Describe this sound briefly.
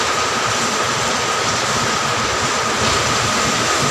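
A steady mechanical whirring noise with a constant high whine.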